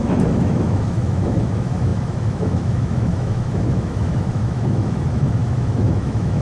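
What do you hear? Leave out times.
Train running at speed, heard from inside the carriage: a steady low rumble of wheels on rails, with a few faint ticks.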